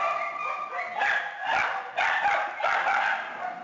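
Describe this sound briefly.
A pack of small dogs and puppies barking and yipping together, many voices overlapping in a continuous excited chorus.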